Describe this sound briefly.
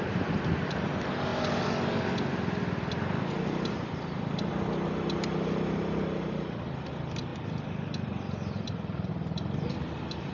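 SYM motor scooter being ridden through traffic: its small engine running.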